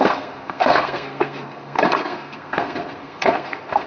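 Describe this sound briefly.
Wing Chun wooden dummy (mook jong) struck by hands and forearms.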